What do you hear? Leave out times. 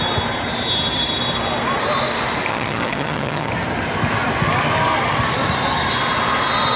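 Volleyball play in a busy sports hall: crowd chatter and calls run throughout, with sharp ball contacts now and then and short high squeaks from shoes on the court.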